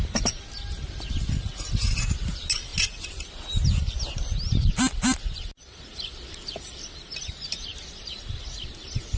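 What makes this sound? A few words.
dishes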